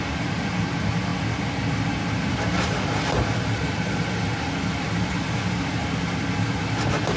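Diced apples frying in a non-stick pan on an induction hob: a steady hiss over a low hum, with a sharp click a little before halfway and another near the end.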